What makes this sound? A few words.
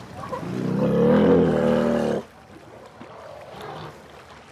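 elephant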